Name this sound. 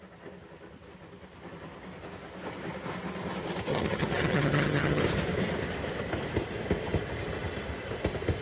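steam train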